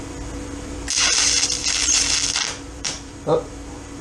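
TIG welding arc on a thin aluminum tab, crackling and sputtering for about a second and a half before it cuts off, followed a moment later by one sharp snap, over a steady electrical hum from the welder. The arc melts the end of the aluminum, which runs much quicker than steel.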